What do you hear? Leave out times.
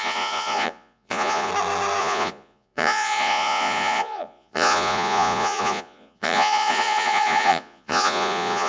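Solo baritone saxophone in free improvisation.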